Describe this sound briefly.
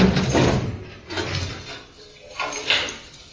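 Irregular knocks, bumps and clatters of a door and household things being handled, in uneven bursts with short pauses.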